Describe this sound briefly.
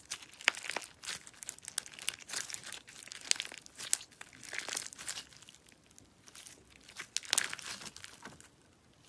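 Fingers squeezing and pinching clear slime packed with small charms and beads, making crinkly, crackling sounds in irregular bursts with brief pauses between.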